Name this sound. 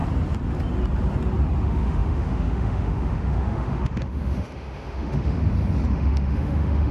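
road traffic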